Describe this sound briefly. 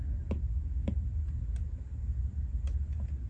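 Stylus tapping on an iPad screen: scattered light clicks at irregular intervals.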